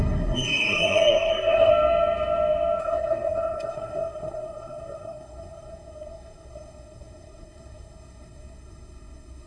Pivovarská, Plasy, Czechia - walking in the corridor and in the chapel
visit to Plasy Monastery